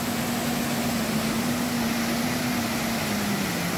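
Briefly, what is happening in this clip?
Small waterfall: an even rush of water pouring over a rock ledge into a pool, with a faint steady low hum underneath.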